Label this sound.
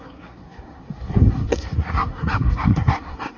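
dog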